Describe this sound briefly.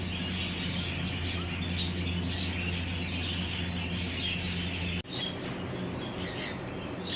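A roomful of exhibition budgerigars chattering and chirping continuously, over a steady low hum.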